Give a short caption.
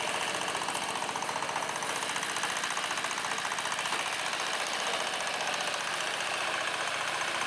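Single-cylinder diesel engine of a two-wheel walk-behind hand tractor running steadily under load as it churns through paddy mud, a fast even clatter.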